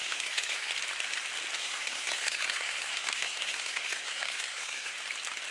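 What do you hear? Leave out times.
Rain falling on dead leaves of the forest floor: a steady patter of many small drop ticks over an even hiss.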